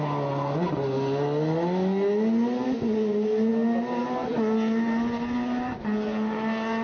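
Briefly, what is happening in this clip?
Rally car sliding through a tight hairpin.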